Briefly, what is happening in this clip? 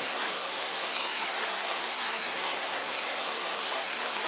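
River in spate surging through a rocky channel and over a small fall: a loud, steady rush of water.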